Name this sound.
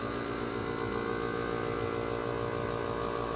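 motor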